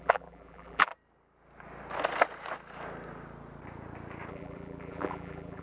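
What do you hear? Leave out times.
A few sharp clicks.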